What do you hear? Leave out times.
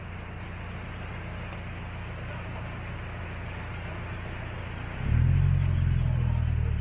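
Resort shuttle train's engine running with a low, steady hum.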